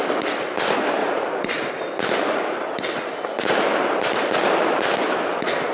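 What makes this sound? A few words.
fireworks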